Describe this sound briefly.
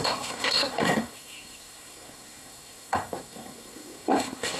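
DCG4/1000 mercury-vapour rectifier tubes in porcelain sockets being set down one by one on a hard table.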